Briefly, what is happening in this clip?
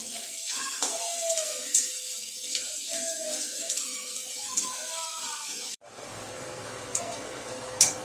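Sliced onions sizzling as they fry in hot oil in a wok, a steady hiss.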